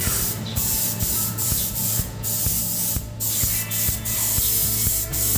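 Compressed-air gravity-feed paint spray gun spraying paint: a loud hiss of air and atomised paint, broken by many brief gaps as the trigger is eased off and pulled again.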